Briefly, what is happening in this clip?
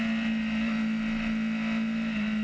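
Sport motorcycle engine at high revs, recorded onboard while lapping a track: its note sinks and climbs with the throttle.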